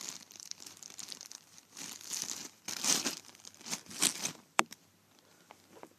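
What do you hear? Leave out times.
A clear plastic bag crinkling in irregular bursts as hands handle it and the plastic gear sprues inside, with sharp clicks now and then.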